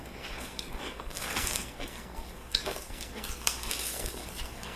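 Several people biting and chewing crisp lettuce leaves and salad vegetables, with many short, irregular crunches.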